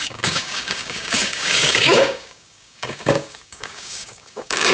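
Packaging crinkling and rustling as the EyeMuffs G6 are unpacked, with one short, loud cry that bends in pitch about one and a half seconds in.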